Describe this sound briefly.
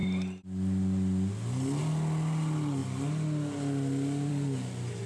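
Lamborghini Murciélago LP640's V12 running through a Tubi aftermarket exhaust, idling between repeated throttle blips that rise and fall in pitch.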